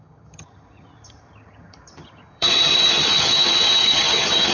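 Pressure washer spraying, starting suddenly about two and a half seconds in: a loud steady hiss of the water jet with a high whine through it, rinsing soap off a car's bodywork.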